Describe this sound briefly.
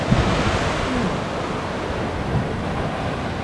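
Ocean swell surging and breaking against a rock ledge in a steady wash of surf, with wind buffeting the microphone.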